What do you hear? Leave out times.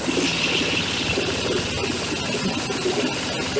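Corn sheller for husked cobs running under load, driven by a Kubota single-cylinder diesel engine: a steady engine drone and threshing-drum rush with a constant crackle of husks and cobs going through.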